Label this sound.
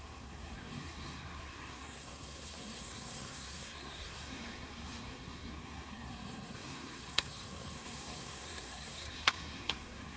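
insects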